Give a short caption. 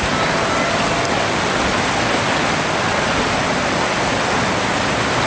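Steady, even rushing noise.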